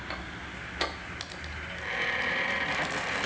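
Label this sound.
door knock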